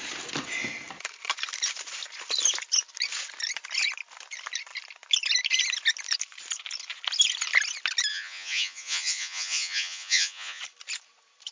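Cardboard rustling and cutting at first. Then, about a second in, the low end drops out and the rest is high, squeaky, chirping chatter with rapid clicks and rustles: sped-up audio of voices and box-cutting.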